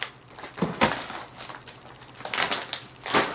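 Crinkling and crackling of plastic packaging, a clear plastic bag and a black plastic container, handled in about four short bouts.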